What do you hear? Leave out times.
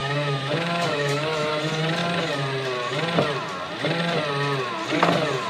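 Small battery motor of a toy pottery wheel whirring steadily, its pitch wavering up and down as hands press on the spinning clay.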